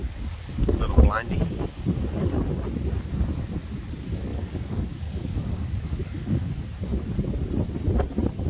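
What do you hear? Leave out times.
Sea breeze buffeting the microphone: a continuous, gusty low rumble.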